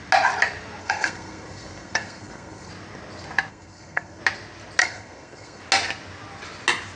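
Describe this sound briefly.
A spoon scraping and knocking against a ceramic plate as thick cake batter is scraped out into a baking container.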